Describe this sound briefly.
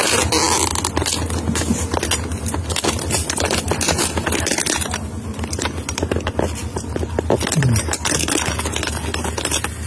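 Handling noise from a handheld phone being moved around: irregular clicks, scrapes and rustles, over a low steady hum.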